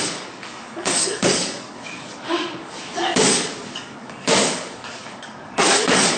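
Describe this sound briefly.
Punches landing on a 550 lb heavy bag: about seven hard thuds at an uneven pace, two of them in quick pairs.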